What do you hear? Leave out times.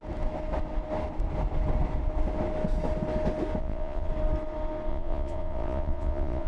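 Electric multiple-unit local train running at speed, heard on board from the open doorway: loud rumble and wheel clatter on the rails.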